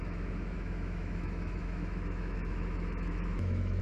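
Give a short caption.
A machine engine running steadily with a low hum, on a construction site.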